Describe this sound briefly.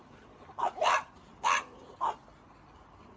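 French Bulldogs barking: two dozen or so short, sharp barks, many in quick pairs.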